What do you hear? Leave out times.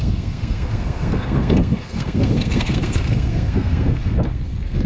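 Wind buffeting the microphone of a mountain bike's action camera during a fast descent on a dirt trail, with the tyres crunching over dirt and gravel and the bike clattering over bumps.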